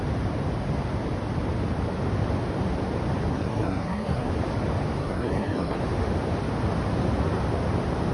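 River in flood after heavy rain, overflowing its bank: fast, turbulent water rushing steadily.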